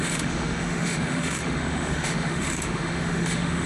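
A steady low background hum with a few faint short clicks.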